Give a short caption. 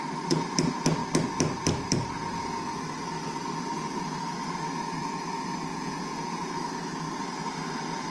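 Gas torch hissing steadily as it heats a copper water pipe, broken by five short runs of quick, sharp metal taps.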